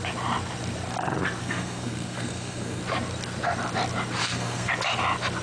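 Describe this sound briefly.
Shih Tzu growling in play while tugging at a blanket.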